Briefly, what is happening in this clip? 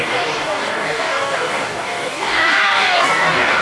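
Several voices talking and calling at once.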